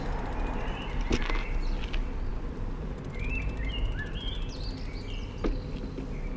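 Steady wind and road rumble on the microphone of a moving bicycle, with small birds chirping in short rising and falling notes, mostly in the second half. Two sharp knocks, about one and a half seconds in and near the end, from the bike going over bumps.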